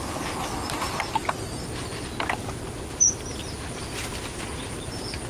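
Red avadavat (strawberry finch) giving a few short, sharp chirps in the first half, the loudest a single brief high note a little past three seconds in, followed by a few faint high notes, over a steady outdoor hiss.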